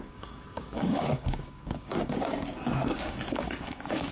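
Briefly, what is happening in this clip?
Cardboard trading-card mega boxes being handled on a table.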